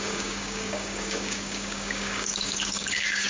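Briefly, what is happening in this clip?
Water draining out of a stainless mesh colander of soaked chicken wings as it is lifted from a pot of water.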